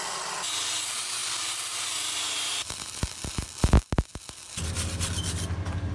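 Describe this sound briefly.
A run of metalworking sounds.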